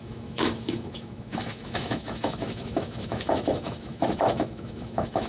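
Kitchen handling sounds while cheese goes into the stir-fry pan: one sharp knock, then a quick, irregular run of light scratches and taps.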